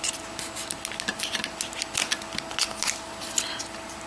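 Plastic clicking and scraping of a Samsung Vibrant smartphone's battery being pried out of its compartment: an irregular run of sharp little clicks, the loudest about two and three seconds in. A faint steady hum lies underneath.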